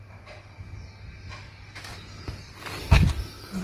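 Low background room tone with one short thump and rustle about three seconds in.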